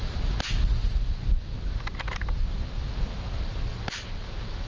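Two shots from a Tikka T1X .22LR rifle, about three and a half seconds apart, with a quick run of clicks between them. Wind rumbles on the microphone throughout.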